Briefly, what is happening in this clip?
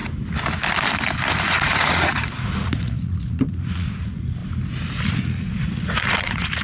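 Rustling and scraping from handling fishing gear and a plastic bag of sardine bait on a dry dirt bank.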